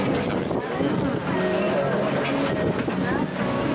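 Duck boat's engine running steadily as it cruises on the river, with wind on the microphone and faint voices in the background.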